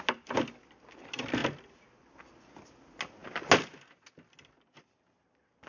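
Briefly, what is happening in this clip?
Pathfinder Scout Tomahawk chopping into a wooden door panel.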